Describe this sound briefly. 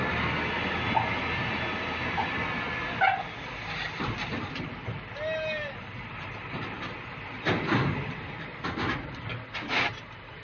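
Hino 500 hook-lift garbage truck's diesel engine running while its hydraulic arm holds the container tipped to unload, with clanks and rattles of metal.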